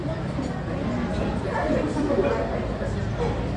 Soundscapes > Urban
Camp John Hay - General Ambience 3
This audio recording is included in the Camp John Hay Sounds Collection for the General Ambience Series pack. This recording, which immerses listeners in an authentic and richly textured soundscape, was done at Camp John Hay, a historic, pine-forested former U.S. Military Base in Baguio, Philippines, which has now been converted into a popular mixed-use tourist destination. The recording was made with a cellphone and it caught all the elements of nature and humans present at the site, such as the gentle rustling of pine needles swaying with the wind, birds calling from afar, visitors walking on gravel pathways, conversations being discreetly carried out, leaves flapping from time to time, and the quiet atmosphere of a high-up forested environment. These recordings create a very lifelike atmosphere that is very wide in usage from teaching to artistic work, and even in the background to just relaxing.